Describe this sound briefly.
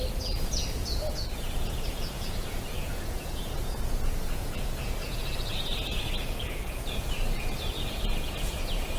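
Common chaffinch singing.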